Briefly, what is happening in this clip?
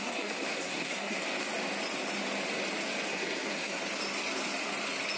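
Plano milling machine running steadily while machining T-slots in a cast-iron bed, a loud, even mechanical noise.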